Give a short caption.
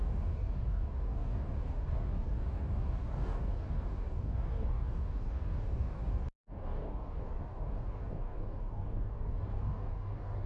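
Steady road and wind noise of a car travelling at highway speed, heard from inside the cabin, with a low rumble.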